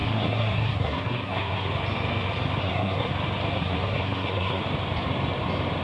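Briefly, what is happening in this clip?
Yamaha YZF-R15 V3's 155 cc single-cylinder engine running as the motorcycle rides along.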